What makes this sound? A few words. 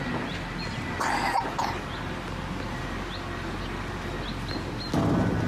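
playground slide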